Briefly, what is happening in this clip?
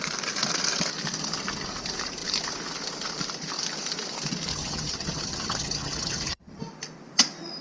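Water pouring steadily from a spout and splashing, with hands sloshing and rubbing in a pot of water.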